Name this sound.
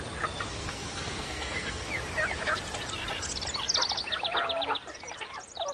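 chicken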